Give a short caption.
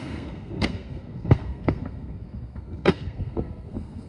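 Fireworks display: aerial shells bursting in sharp bangs, about twenty of them at irregular intervals, over a continuous low rumble.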